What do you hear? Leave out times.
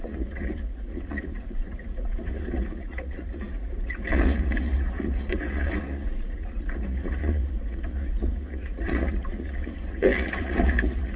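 Wind buffeting a GoPro's microphone, a low rumble, over choppy river water slapping and splashing against a small boat's hull in uneven surges as the boat rocks.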